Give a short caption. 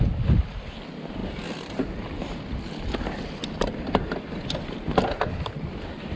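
Mountain bike rolling down rocky singletrack: tyre rumble over stones with scattered sharp clicks and rattles from the bike, and wind buffeting the microphone.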